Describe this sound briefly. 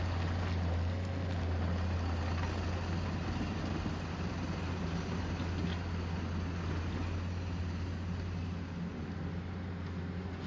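Diesel engine of a skid-steer loader running steadily as it pushes backfill dirt.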